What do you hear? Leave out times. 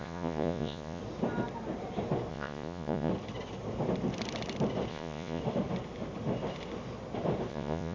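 Steady low rumble of an Odoriko limited express train running along the track, heard from inside the passenger car, with wheel and rail clatter throughout.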